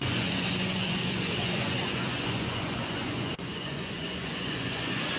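Busy street-market ambience: a steady wash of traffic noise and indistinct background chatter.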